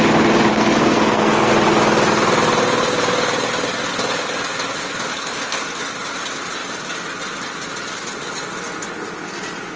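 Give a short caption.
Wood crusher in a pellet production line grinding scrap wood into shavings.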